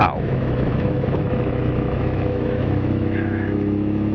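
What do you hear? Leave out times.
ATV engine running at a steady trail-cruising pace, its note rising and falling a little with the throttle, over tyre and wind noise.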